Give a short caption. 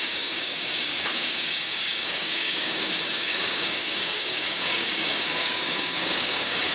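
Freight train cars rolling past, steel wheels on the rails, with a steady high-pitched wheel squeal.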